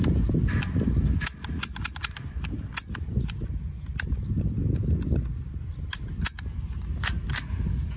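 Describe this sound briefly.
Academy M9 airsoft BB pistol being cocked and fired, making a series of sharp, irregularly spaced clicks and snaps, some bunched close together. Low wind rumble on the microphone runs underneath.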